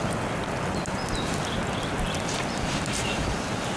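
Wood campfire crackling, with sparse sharp pops and snaps at irregular intervals over a steady low background rumble, and a few faint short bird chirps.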